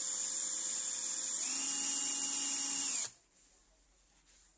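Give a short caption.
Electric drill boring a hole into a metal chassis plate. The motor whine steps up in pitch a few times.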